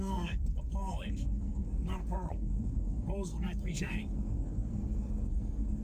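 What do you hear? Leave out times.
Steady low rumble of a car on the road, heard from inside the cabin.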